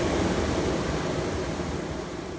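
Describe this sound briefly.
Centrifugal pipe-organ blowers, each driven by a large electric motor, running at full speed: a steady rush of air with a low hum.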